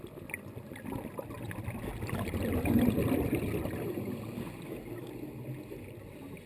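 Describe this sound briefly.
Scuba diver breathing through a regulator underwater, heard through a camera's waterproof housing.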